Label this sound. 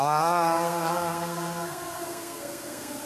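singing voice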